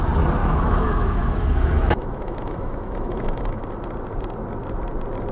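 Road and engine noise from a moving car, recorded by a dashcam: a loud low rumble that cuts off suddenly about one and a half seconds in, then a quieter steady in-cabin road rumble with faint scattered ticks.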